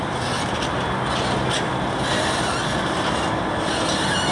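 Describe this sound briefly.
Class 66 diesel-electric locomotive's EMD two-stroke V12 engine running steadily as the locomotive moves slowly along the tracks, with wheel and rail noise and short patches of high hiss.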